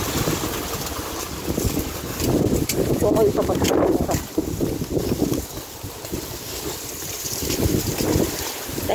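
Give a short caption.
Outdoor street ambience dominated by wind rumbling on a phone's microphone, rising and falling unevenly.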